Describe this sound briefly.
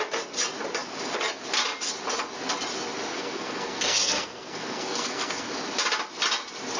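Metal broiler grates being knocked, clattered and scrubbed with a stiff brush.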